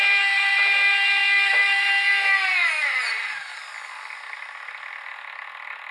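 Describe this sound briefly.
Small electric servo motor whining steadily as it drives a lead screw that moves a counterweight along its tube.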